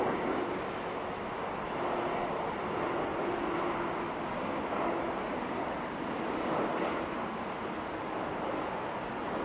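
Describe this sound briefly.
Jet engine noise from a Boeing 767-400ER's twin General Electric CF6-80C2 turbofans: a steady roar with a faint hum through it as the airliner comes in to land.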